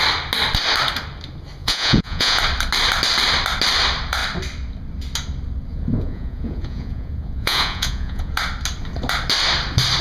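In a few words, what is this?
tapping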